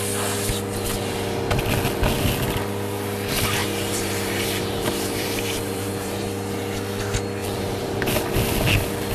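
Vacuum cleaner motor running with a steady hum while its hose wand sucks up wood shavings and small hard bits from carpet; the debris rushes and rattles up the tube in irregular surges.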